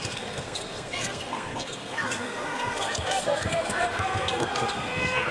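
Basketball arena crowd noise during live play, with a ball being dribbled on the hardwood court and scattered voices in the crowd.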